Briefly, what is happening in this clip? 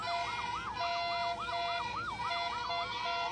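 Several emergency-vehicle sirens yelping and wailing over held vehicle horns and running engines. A fast warble runs through most of it.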